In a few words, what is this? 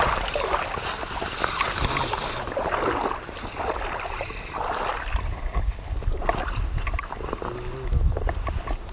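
rustling reeds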